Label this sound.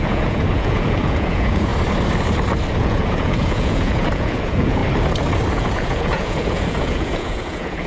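mountain bike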